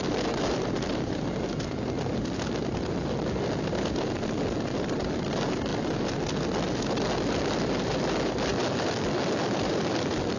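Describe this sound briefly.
Motorcycle engine held at high revs through a rear-wheel burnout.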